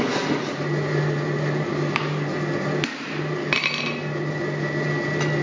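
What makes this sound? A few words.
power hammer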